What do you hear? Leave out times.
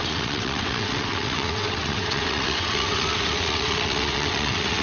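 Motor vehicle engine running steadily with road noise, a continuous low rumble with faint tones that drift slowly in pitch.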